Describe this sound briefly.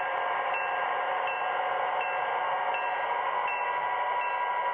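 Sound systems of four MTH O-gauge EMD GP9 model diesels working hard on a heavy train, their loudspeaker diesel rumble mixed with motor and wheel noise.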